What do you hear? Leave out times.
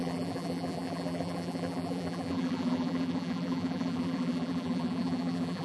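Heavy engines of a concrete mixer truck and mobile crane running steadily, with a steady low drone.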